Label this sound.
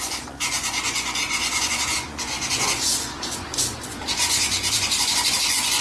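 chalk pastel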